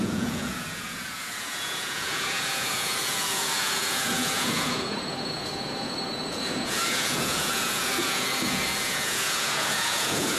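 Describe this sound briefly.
Roller coaster train of a B&M launched shuttle wing coaster running on its steel track: a steady wheel roar with a whine that rises and falls several times.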